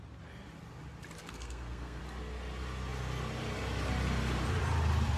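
A motor vehicle going past, its engine drone and rumble swelling over a few seconds and peaking near the end, with a few light clicks about a second in.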